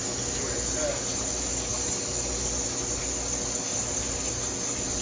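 Wire EDM machine cutting steel: a steady high hiss from the cut, where the wire sparks into the workpiece under flushing water, over a steady machine hum.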